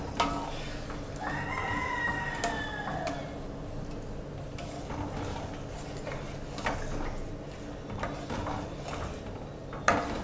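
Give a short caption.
A steel ladle scraping and knocking against a stainless steel pot, stirring a thick rice-flour porridge, in an uneven run of clicks and scrapes.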